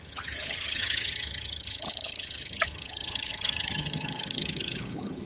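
Cars passing on a snow-covered street, their tyres hissing through slush in swells that rise and fade, with a low engine hum joining near the end.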